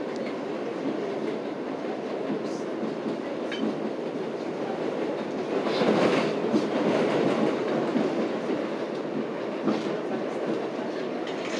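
R62A subway car running across a steel bridge, heard from inside the car: a steady rumble of wheels on rail with a few sharper clacks, the loudest about six seconds in.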